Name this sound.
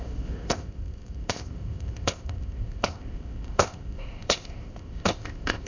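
knife chopping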